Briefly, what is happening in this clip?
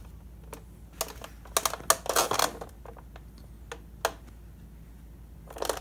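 Handling noise from a phone held against clothing.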